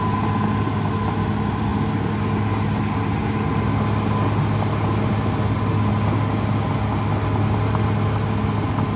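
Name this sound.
bulldozer engine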